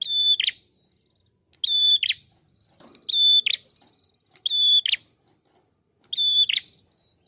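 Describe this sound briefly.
Red-headed prenjak calling over and over.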